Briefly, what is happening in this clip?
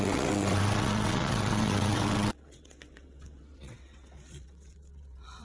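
Lawn mower engine running loud and steady with a slight pulsing throb.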